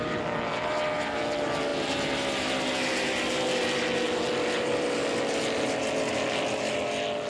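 Several unblown (naturally aspirated) racing powerboat engines at full throttle as the boats run together at speed. It is a loud, steady engine sound over the rush of water, and its pitch slides slowly down as the boats pass.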